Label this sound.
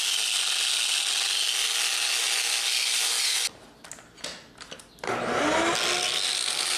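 angle grinder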